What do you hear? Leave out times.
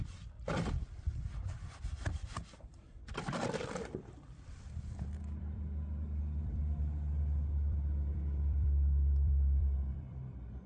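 Steel shovel scraping and clanking against a metal wheelbarrow as wet cement mix is turned over: quick uneven scrapes and knocks, some sharp.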